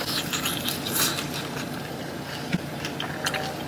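A person biting into and chewing a sauced chicken wing, quietly, with a few small crackles and clicks of the bite in the first second or so.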